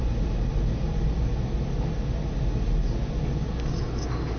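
Steady low rumble inside a SEPTA Market-Frankford Line train car running into a station, easing slightly as it slows, with a few faint high clicks near the end.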